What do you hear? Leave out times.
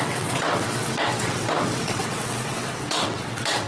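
Hand hammer and sledgehammer striking a red-hot steel axe head on a post anvil.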